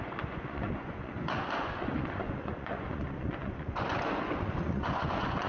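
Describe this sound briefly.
Heavy, sustained gunfire.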